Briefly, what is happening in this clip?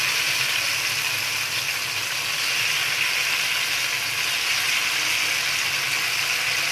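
Masala-coated taro root pieces sizzling steadily in hot oil, starting suddenly as the first pieces go into the pan.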